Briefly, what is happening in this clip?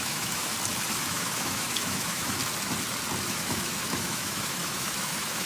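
Water wall fountain: several spouts pour sheets of water down a stone-clad wall into a basin, making a steady splashing of falling water.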